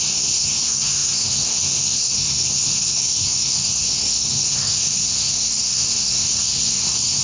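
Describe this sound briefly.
Cicadas buzzing in a dense, steady chorus.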